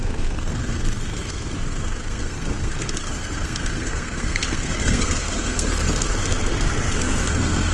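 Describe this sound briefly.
Dirt bike engine running steadily as the bike rides a rough, rocky trail, with rattling and clatter from the bike and stones over rough ground.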